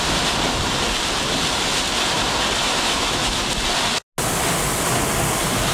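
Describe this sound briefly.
Near-hurricane-force straight-line wind and driving rain buffeting a vehicle on the road: a loud, unbroken rush of noise.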